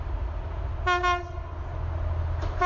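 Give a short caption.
Philippine National Railways diesel train with a steady low engine rumble.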